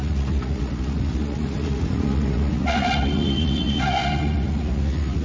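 Two short vehicle horn honks about a second apart, over a steady low rumble.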